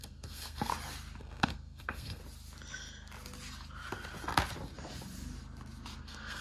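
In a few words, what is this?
book pages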